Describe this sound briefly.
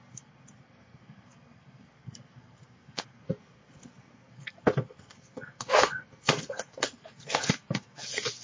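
Hard plastic trading-card holders clicking and knocking irregularly as they are handled and set down, with short bursts of rustling.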